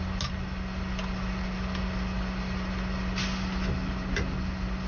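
A truck engine idling with a steady low hum, while a steel pry bar clicks and scrapes against a trash truck's drive shaft U-joint as it is levered off the axle yoke; a few sharp metal clicks and a short scrape about three and a half seconds in.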